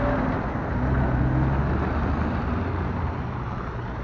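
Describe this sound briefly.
Articulated lorries driving past at close range: diesel engines running under a steady hiss of tyres on a wet road.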